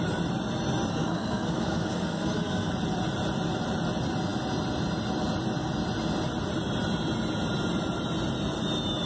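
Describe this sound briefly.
Boeing 757's Rolls-Royce RB211 turbofan engines at taxi power, heard inside the passenger cabin: a steady rumble.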